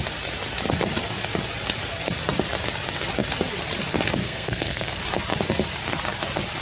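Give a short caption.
Rain falling on forest foliage: a steady hiss with many scattered drops striking leaves and branches.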